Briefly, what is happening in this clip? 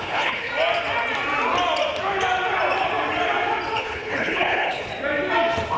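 Basketball bouncing and dribbling on a hardwood gym floor during a scrimmage, mixed with players' shouts and calls echoing in the large gym.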